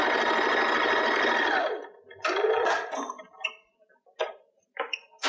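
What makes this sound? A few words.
sewing machine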